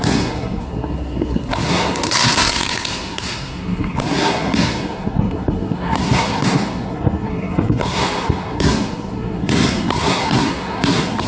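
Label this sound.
fireworks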